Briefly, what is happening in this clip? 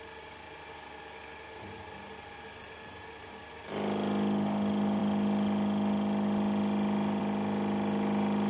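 Old milling machine driving a homemade two-insert APMT carbide end mill at 1450 RPM, taking a light 0.10 mm radial cut in cold-rolled steel.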